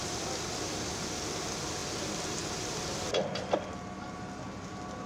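Steady rushing hiss of a fire hose stream, with a faint steady hum under it. About three and a half seconds in the hiss drops away and two sharp metallic clanks sound, the second the louder, leaving a quieter steady hum.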